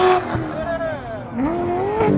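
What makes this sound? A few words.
race car engine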